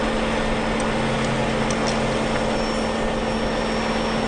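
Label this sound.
truck engine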